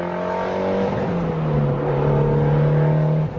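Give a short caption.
Mitsubishi Lancer Evolution X's turbocharged 2.0-litre four-cylinder engine pulling through the gears, heard from inside the cabin.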